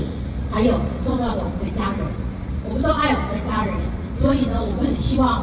Zhongzheng, Taipei City, Taiwan - Speech
Antinuclear, Next to the protesters in the Legislative Yuan, Zoom H4n+ Soundman OKM II
台北市 (Taipei City), 中華民國